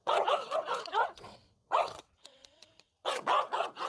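Small long-haired terrier-type dog barking in three rapid, frantic bursts at a hand reaching toward it. It is defensive aggression: the dog attacks anyone who tries to approach or touch it.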